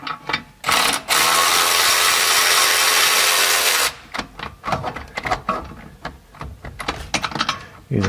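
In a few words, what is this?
electric ratchet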